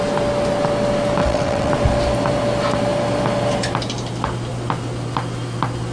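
Hand-held candy funnel depositor clicking at a steady pace of about two a second as its plunger is worked up and down, dropping wintergreen mint patties one at a time. A steady hum runs underneath and stops about three and a half seconds in.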